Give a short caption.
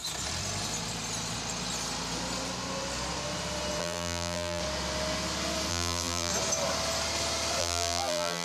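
Massey Ferguson 385 tractor's diesel engine running under load, hauling a loaded trolley over loose dirt, with a steady low drone.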